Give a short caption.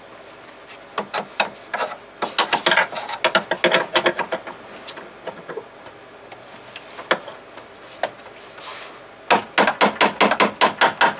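Hand tools at work on a car engine: scattered knocks and clinks, with bursts of rapid, evenly spaced clicking.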